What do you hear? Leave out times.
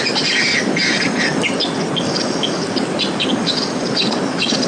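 Swiftlets twittering in a dense, continuous chorus of short high chirps, with insects trilling along with them.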